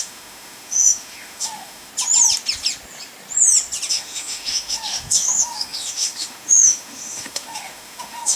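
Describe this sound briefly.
Small songbirds chirping: many short, high-pitched chirps in quick, irregular runs.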